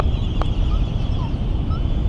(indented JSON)
{
  "title": "United States Minor Outlying Islands - Laysan albatross soundscape ...",
  "date": "2012-03-19 17:40:00",
  "description": "Laysan albatross soundscape ... Sand Island ... Midway Atoll ... recorded in the lee of the Battle of Midway National Monument ... open lavalier mics either side of a furry table tennis bat used as a baffle ...laysan albatross calls and bill clapperings ... very ... very windy ... some windblast and island traffic noise ...",
  "latitude": "28.21",
  "longitude": "-177.38",
  "altitude": "10",
  "timezone": "Pacific/Midway"
}